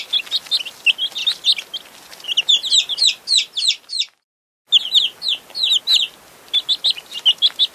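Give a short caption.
Newly hatched chicks peeping: rapid, high, falling peeps in runs, several chicks at once.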